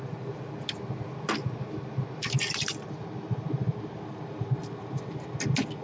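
Scattered light clicks and taps from a circuit board and tools being handled on a workbench, with a short run of rapid clicks about two and a half seconds in, over a faint steady hum.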